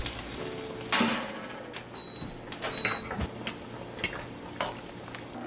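Kitchen clatter of a utensil knocking and scraping against a cast-iron pot on the stovetop, with scattered sharp clinks. Two short high beeps sound around the middle.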